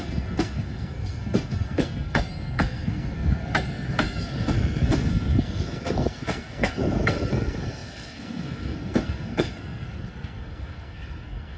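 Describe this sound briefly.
Passenger coaches rolling away over the track, the wheels clicking over rail joints and switch points with a low rumble.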